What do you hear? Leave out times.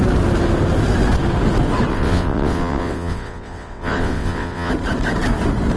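Onboard sound of a Traxxas X-Maxx RC monster truck running on 8S through its HobbyWing Max6 and stock brushless motor.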